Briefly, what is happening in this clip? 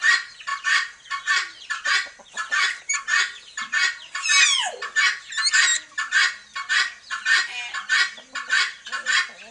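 Bird calls.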